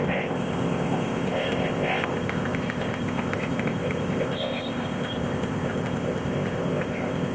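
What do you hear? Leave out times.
Indistinct, distant shouting and chatter from players, coaches and sideline spectators at an outdoor soccer match, over a steady low background noise. No single sound stands out.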